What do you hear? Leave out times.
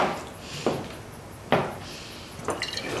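Whisky sloshing in a glass bottle and a series of soft gulps as someone drinks straight from it.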